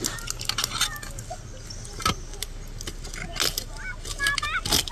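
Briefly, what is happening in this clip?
Feathery green plant stems being cut with a hand blade and snapped and torn by hand, giving a scattered run of sharp clicks, snaps and crunches, with stones shifting underfoot.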